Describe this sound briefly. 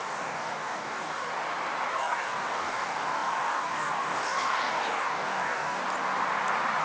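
Steady rustle of wind through trees, with a few faint bird chirps.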